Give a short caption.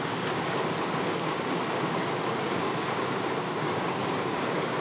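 Heavy rain pouring down steadily in a dense, even hiss, broken by four very brief dropouts.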